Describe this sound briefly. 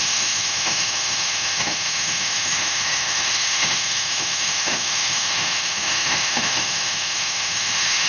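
Fried onion and spice masala, with yogurt just stirred in, sizzling steadily in a frying pan, while a wooden spatula stirs it with irregular scraping strokes against the pan.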